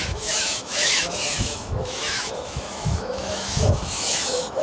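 Cloth rustling and rubbing against the microphone in a series of short brushes about every half second, with a few low handling thumps.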